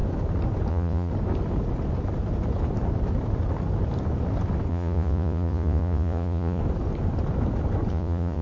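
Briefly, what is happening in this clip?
Steady low rushing rumble of winter wind, unchanging throughout, with faint scattered crackles from burning wood logs.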